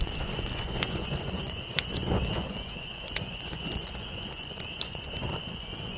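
Small campfire crackling softly, with scattered sharp pops, over a steady high-pitched drone.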